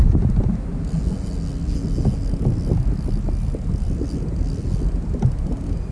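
Wind rumbling on the microphone, with scattered light knocks and taps from the kayak and fishing gear.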